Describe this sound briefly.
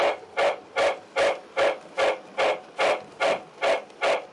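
O gauge model train running along the track.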